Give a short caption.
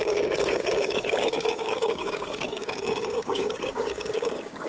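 Spring water seeping out from under rocks, trickling and gurgling steadily over and between the stones of a small rocky stream.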